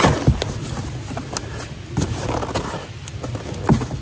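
Rustling, scraping handling noise of a large cardboard box being unpacked and the wrapped sleeping bag pulled out, with scattered clicks and a sharp knock about four seconds in.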